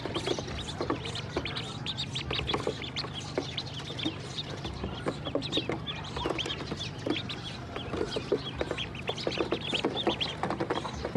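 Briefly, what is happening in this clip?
Ducklings peeping continually in many short high calls, with dense clicking and scuffling as they peck food and move about on the hard plastic bed of a toy truck.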